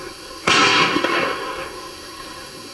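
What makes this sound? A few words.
shotgun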